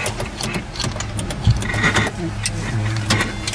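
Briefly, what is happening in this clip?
Scattered clicks and knocks as people climb into a parked helicopter's cabin and settle in, with indistinct voices in the background.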